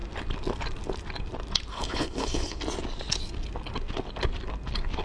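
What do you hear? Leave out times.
Close-up eating of braised river snails: the meat is sucked and slurped from the shells now and then, amid a steady run of small shell clicks and chewing.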